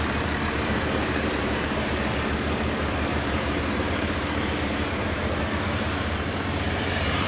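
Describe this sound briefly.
Heavy boat engine running steadily with a low throb.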